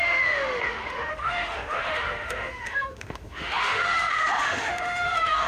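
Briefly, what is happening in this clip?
A single sharp crack of a softball bat hitting the ball.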